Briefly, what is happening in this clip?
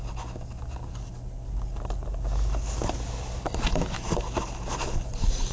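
Handling noise as the pull station and camera are picked up and moved: rustling, with scattered sharp clicks and knocks over a low steady hum.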